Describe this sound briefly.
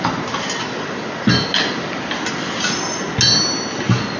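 Metal clicks and knocks of a Snow Peak Home & Camp Burner, a stainless-steel folding canister stove, being handled and turned over on a table: about six sharp knocks.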